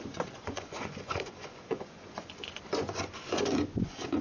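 Hands fitting a stamped steel access cover and its rubber wiring grommet onto the car's floor panel: scattered light clicks, taps and rustles of metal, with a louder cluster of knocks about three and a half seconds in.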